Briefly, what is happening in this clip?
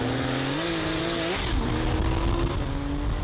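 Twin-turbo Lamborghini Huracán V10 and a tuned turbo Porsche 911 cabriolet accelerating hard side by side, heard from inside the Lamborghini.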